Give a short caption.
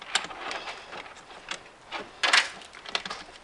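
Handling noise from fitting a car's air intake: light clicks, knocks and rustling of the corrugated plastic duct hose and the metal adapter at the mass airflow sensor.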